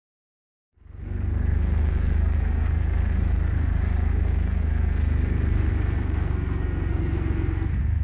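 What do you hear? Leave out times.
Auto-rickshaw engine running loud and steady, heard from inside the cab while it drives.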